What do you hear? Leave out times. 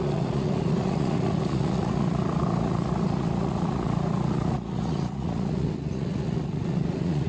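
Motor vehicle engine running steadily, with a continuous low hum and road noise.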